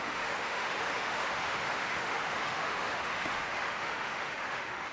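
Large theatre audience applauding, a dense steady clapping that fades away near the end.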